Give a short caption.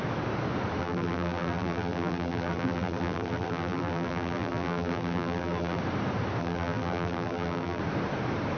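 Steady, even rushing noise of the hall's room tone, with no voices or other events.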